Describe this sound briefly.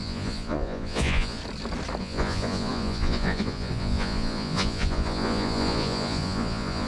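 Mountain bike ridden downhill on a rough dirt trail, heard from a bike-mounted action camera: tyres on dirt and the bike clattering and rattling over roots and bumps, irregularly.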